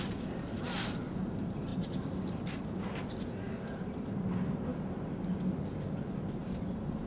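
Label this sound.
broom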